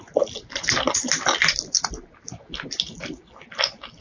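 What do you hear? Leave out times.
Wet, close-up eating sounds: chewing and biting curried chicken, with sticky squishes from curry-coated fingers working meat and rice. The sounds come in busy clusters of rapid small clicks and smacks, with short quieter gaps between.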